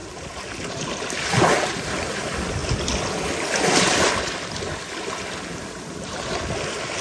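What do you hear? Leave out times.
Ocean waves breaking on a sandy beach.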